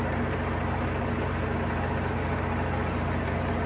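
Ship's diesel generator set running steadily at constant speed: an even, low engine hum with no change in pitch.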